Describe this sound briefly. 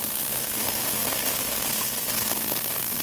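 MIG welding arc running on steel with ER70S-6 mild steel wire, a steady hiss that shifts slightly in tone a few times, as weld is built up on a damaged auger drive shaft.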